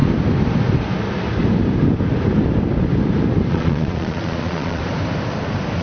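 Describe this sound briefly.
Surf washing against a harbour breakwater, a steady rush that swells and eases, with wind buffeting the microphone.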